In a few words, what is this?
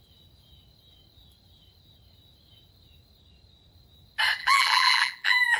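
rooster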